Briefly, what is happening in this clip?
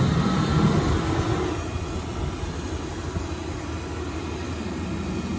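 Steady drone of ground power equipment running beside a parked Avro Vulcan, whose engines are not running.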